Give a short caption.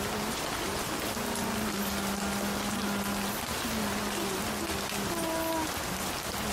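A woman humming softly in long, low held notes that break and shift in pitch now and then, over faint scattered ticks.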